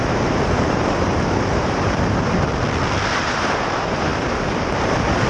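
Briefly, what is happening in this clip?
Rush of air over the camera's microphone while flying fast under a speedflying wing: loud and steady, swelling and easing with the airspeed.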